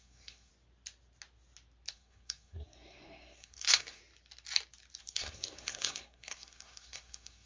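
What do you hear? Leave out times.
Foil wrapper of a Pokémon TCG booster pack crinkling and tearing as it is handled and opened, with trading cards rustling. It comes as an irregular string of crackles and rips.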